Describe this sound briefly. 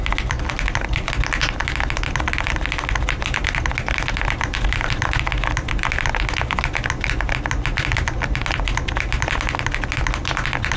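Fast, continuous typing on custom mechanical keyboards with lubed, filmed linear switches on aluminium plates and JTK keycaps. The first is an IKKI Aurora R1 with Equaz Tangerine switches and PE foam and tape mods.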